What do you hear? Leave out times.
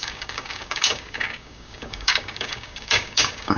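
Hard plastic clicking and light knocking as a large plastic transforming robot figure (Jinbao Devastator combiner) is handled and posed, its joints being moved.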